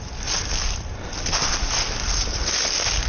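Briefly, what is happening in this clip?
Footsteps crunching through dry fallen leaves in irregular steps.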